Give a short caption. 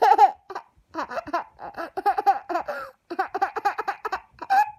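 A young child laughing: runs of quick giggles with short breaks between them.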